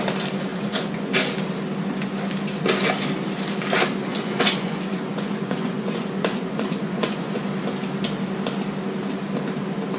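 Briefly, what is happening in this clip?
Kitchen handling noises.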